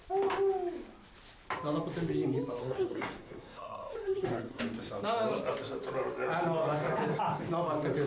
Valdidentro SO, Italia - shepherd and cheese
Province of Sondrio, Italy, 19 August 2012